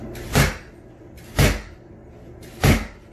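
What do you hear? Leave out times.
Rattan SCA practice sword striking a padded Everlast freestanding punching bag, used as a pell.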